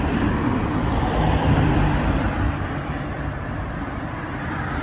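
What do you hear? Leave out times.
Road traffic passing close by on rain-wet asphalt.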